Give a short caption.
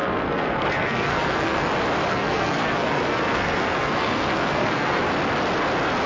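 Loud, steady rush of air buffeting the microphone of a small camera carried on a radio-controlled glider in flight.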